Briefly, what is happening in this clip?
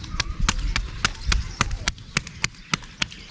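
Knife chopping on a wooden board.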